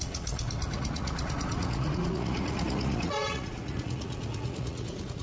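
A heavy diesel engine of earth-moving machinery running and revving up, with one short horn toot about three seconds in.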